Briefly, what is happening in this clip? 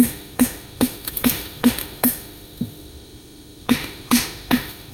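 A small fixed-blade bushcraft knife chopping into a green sapling stem.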